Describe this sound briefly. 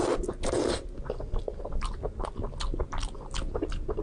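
Close-miked eating sounds of braised lamb ribs being bitten, torn off the bone and chewed. Irregular wet bites and crunches come in clusters, some louder than others.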